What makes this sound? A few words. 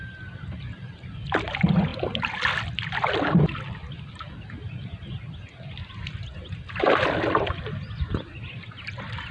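paddle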